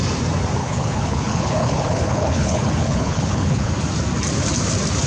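Steady low rumbling noise, with a few faint crackles near the end.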